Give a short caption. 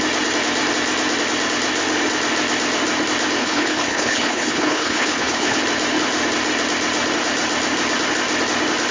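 Yamaha Blaster 200cc two-stroke single-cylinder engine in a Yamaha Big Wheel idling steadily, freshly rebuilt with a new top end (piston and cylinder) and running just after starting.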